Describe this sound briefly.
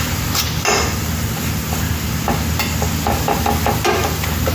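Spatula scraping and knocking against a stainless steel frying pan as sautéed spinach with peppers and spring onions is stirred and turned, in irregular strokes over a light sizzle of frying.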